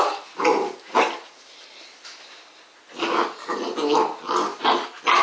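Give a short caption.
Springer spaniel puppy barking and growling in play.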